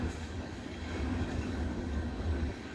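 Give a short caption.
A freight train of covered hopper cars and tank cars rolling past, its wheels running on the rails in a steady heavy rumble.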